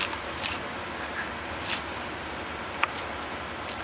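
A few short, light clicks and taps as kittens paw at a dangling plastic toy, over a steady low hum.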